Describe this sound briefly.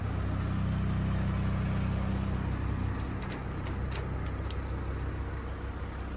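The truck's 5.9 Cummins inline-six diesel idling steadily.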